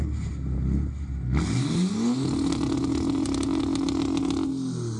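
Big-turbo BMW 330d's M57 straight-six turbodiesel revved hard while standing: it idles, climbs steeply about one and a half seconds in, holds high for about two seconds, then drops back toward idle near the end.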